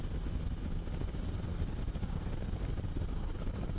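Can-Am Spyder three-wheeled motorcycle cruising at steady speed, heard from the rider's seat: a constant low drone of engine and road with wind rushing over the microphone.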